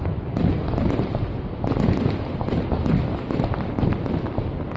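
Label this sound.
fireworks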